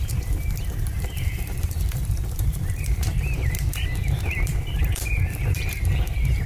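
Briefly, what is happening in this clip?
Birds chirping over a low rumble.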